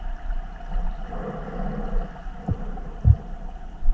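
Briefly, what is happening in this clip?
Muffled underwater sound of shallow creek water stirred by a hand among the rocks.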